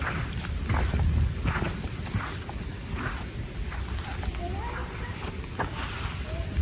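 A steady high-pitched chorus of insects trilling without a break, with soft footsteps on the trail about twice a second.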